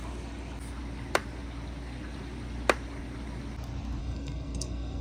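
Glass marbles being set down one by one on a perforated board. Each lands with a sharp click, three times about a second and a half apart, over a steady low hum.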